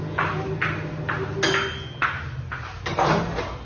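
Kitchen clatter: a string of light knocks and clicks, with one short ringing metallic ping about one and a half seconds in, over a steady low hum.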